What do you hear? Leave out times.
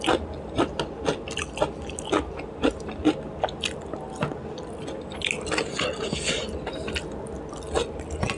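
Close-miked chewing and eating by hand of rice with chicken liver and gizzard curry.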